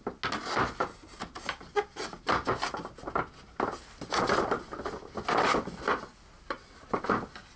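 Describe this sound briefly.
Quarter-inch laser-cut wooden shelf panels being slid together by their slots and pressed into place: bursts of wooden clicks, taps and scraping, with quiet pauses between.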